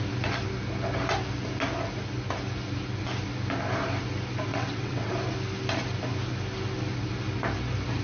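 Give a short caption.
A spatula stirring and scraping a thick egg-and-onion masala in a non-stick frying pan, knocking against the pan at irregular moments over a light sizzle of frying.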